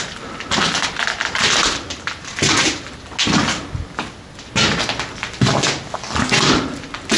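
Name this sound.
footsteps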